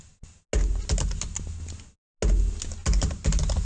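Typing on a computer keyboard: a run of quick key clicks, with a brief break a little after two seconds in.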